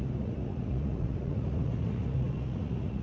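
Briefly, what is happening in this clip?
Steady low rumble and rushing noise of a Shinkansen bullet train running at speed, heard from inside the train, with a faint steady high whine over it.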